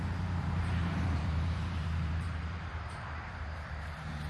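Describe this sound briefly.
A motor vehicle driving past.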